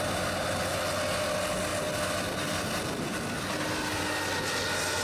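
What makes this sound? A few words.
diesel engine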